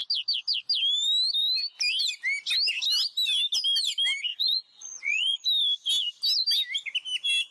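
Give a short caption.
Oriental magpie-robin (kacer) singing loudly.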